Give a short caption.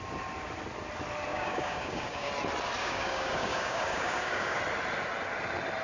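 A Coast Guard helicopter flying past: a steady rotor and turbine rumble, with a faint whine that slowly falls in pitch as it goes by.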